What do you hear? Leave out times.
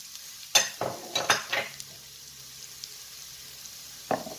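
Chopped onions, garlic and ginger sizzling in hot oil in a nonstick frying pan, a steady faint hiss.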